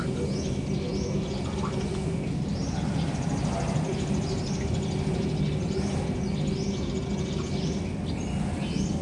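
Outdoor morning ambience: birds giving short chirps again and again over a constant low rumble of background noise, with a thin steady high tone throughout.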